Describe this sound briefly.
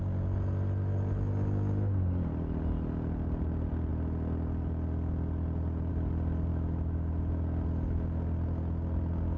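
Crossfire Korak 125cc motorcycle engine running at steady high revs, heard from the rider's seat.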